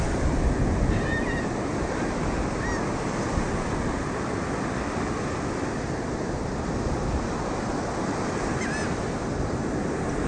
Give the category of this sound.
Soundscapes > Nature